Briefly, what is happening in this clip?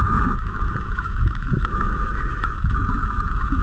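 Muffled underwater noise picked up by a camera in a waterproof housing: a steady low rumble of moving water with a hissing middle band and a faint steady high whine, with scattered faint clicks.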